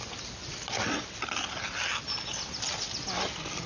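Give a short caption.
Wooden spatula knocking and scraping against an earthenware pot while stirring goat blood in hot water, with a few sharp knocks.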